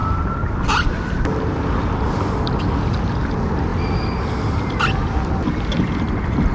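Wind rumbling on the microphone and water washing along the hull of a pedal-drive kayak under way, with two short hissing splashes, about a second in and again past the middle.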